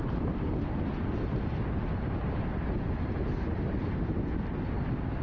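Steady road and wind noise of a car driving, an even low rumble with no change.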